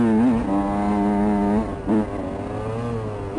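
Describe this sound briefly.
Honda CR125 two-stroke single-cylinder engine under way, holding a steady pitch for long stretches.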